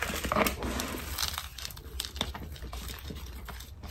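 Hands firming loose potting soil around a newly repotted alocasia in its pot: faint, scattered crackles and rustles.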